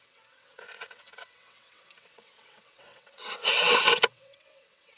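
Handling noise from a waterproof sailing jacket brushing and knocking against the camera: a light clattering rustle about a second in, then a louder, rougher scrape lasting about a second near the end.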